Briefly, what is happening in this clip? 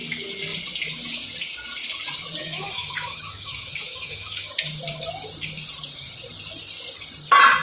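Chopped vegetables frying in oil in a metal kadai: a steady sizzling hiss, with scattered clinks and knocks of a utensil against the pan.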